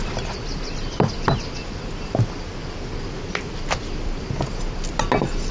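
Scattered light knocks and clicks of a kitchen knife and utensils on a wooden counter and cutting board during food preparation, about seven in all at irregular spacing, over a faint steady high hiss of outdoor insects.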